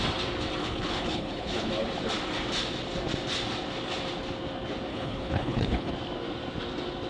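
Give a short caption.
Steady indoor mechanical hum with a background murmur of voices, broken by scattered knocks and clicks.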